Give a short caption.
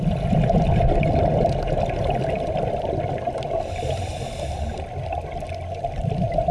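A scuba diver breathing through a regulator, heard underwater: two bubbling exhales.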